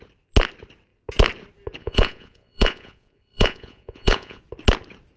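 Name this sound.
pistol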